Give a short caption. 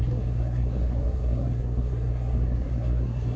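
Three-blade ceiling fan running steadily: a constant low motor hum under the even rush of its spinning blades.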